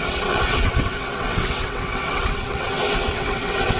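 Loaded Tata 14-wheel truck's diesel engine running steadily as the truck drives round a hairpin bend, a continuous low drone with a steady hum.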